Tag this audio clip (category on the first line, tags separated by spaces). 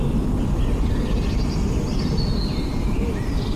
Soundscapes > Nature
artistic-intervention natural-soundscape nature sound-installation alice-holt-forest modified-soundscape soundscape raspberry-pi data-to-sound Dendrophone field-recording weather-data phenological-recording